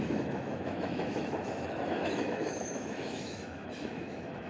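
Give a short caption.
Double-stack intermodal freight train rolling past, with steady wheel and car noise.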